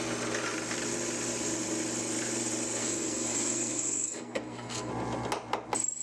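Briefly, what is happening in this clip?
Wen benchtop drill press running, its bit cutting through a 1084 high-carbon steel knife blank.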